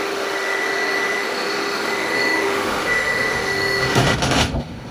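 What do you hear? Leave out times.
Oreck XL upright vacuum cleaner running steadily, with a constant high whine over its motor noise.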